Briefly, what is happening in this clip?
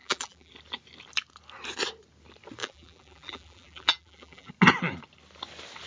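Close-up crunching and chewing of crisp fried food in a person's mouth, many small crunches in an irregular run.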